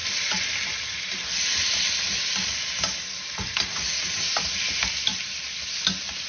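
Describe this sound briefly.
Pork bones searing in a hot wok, a steady sizzle with wooden spatulas scraping and knocking against the pan as the meat is turned.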